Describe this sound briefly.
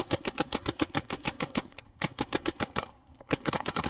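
Planet Eclipse Etha 2 paintball marker firing on compressed air, shot after shot in rapid semi-automatic strings.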